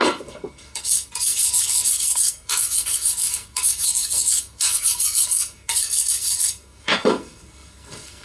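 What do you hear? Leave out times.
Steel knife blade scraped in repeated sharpening strokes: first a quick run of short strokes.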